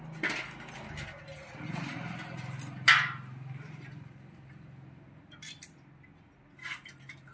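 Light metallic clicks and clinks of a scooter piston and its piston rings being handled during ring fitting on a Honda Dio 110 cc engine, with one sharper clink about three seconds in. A steady low hum runs underneath.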